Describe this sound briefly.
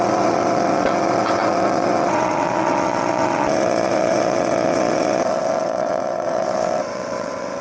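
Air compressor running steadily to feed a gravity-feed spray gun.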